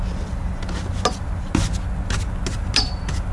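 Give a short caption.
A few scattered light clicks and taps of hardware and hand tools being handled on a boat deck, over a steady low hum.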